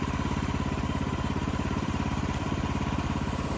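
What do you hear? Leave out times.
Woodland Mills HM126 portable bandsaw mill's Kohler gasoline engine running steadily.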